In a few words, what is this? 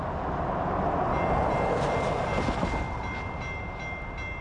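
train horn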